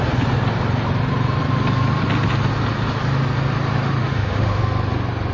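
Motorcycle engine running steadily while under way: a low, even hum under a haze of wind and traffic noise.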